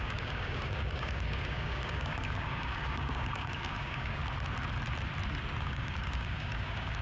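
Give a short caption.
HO scale model train running on the track.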